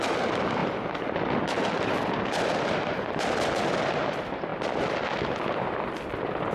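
New Year's fireworks and firecrackers going off all around in a dense, unbroken barrage: many loud bangs and cracks overlapping without a pause.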